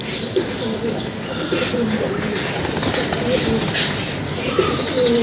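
Domestic pigeons cooing faintly, with a couple of short sharp sounds about two and a half and three and a half seconds in.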